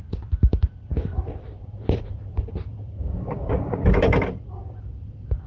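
Scattered light clicks and knocks of metal parts being handled as a prop is set under a raised pickup hood to hold it open, with one sharp knock about one and a half seconds in and a brief scrape a little past the middle.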